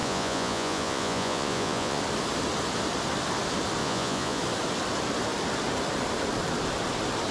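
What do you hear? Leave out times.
Whitewater cascade of a rocky mountain headwater stream rushing over boulders: a loud, steady roar of falling water with no let-up.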